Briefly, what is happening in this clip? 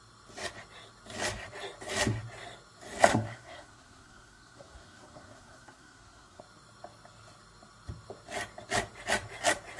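Chef's knife dicing a white root vegetable on a wooden cutting board, the blade knocking on the wood in short runs of quick chops with pauses between.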